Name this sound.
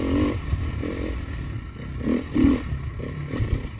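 motorcycle engine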